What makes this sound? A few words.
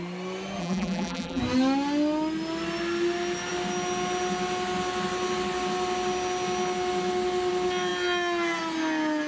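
router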